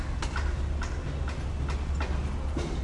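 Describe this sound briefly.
Construction-site ambience layered over traffic.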